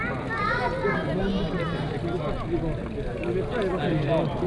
taormina, piazza duomo - fountain, evening
people sitting near the fountain at piazza duomo in the evening.
Taormina ME, Italy, 25 October 2009, 19:50